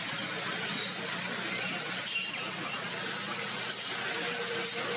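Outdoor ambience: a steady background hiss with scattered short, high-pitched chirps and squeaks, coming closer together in the second half.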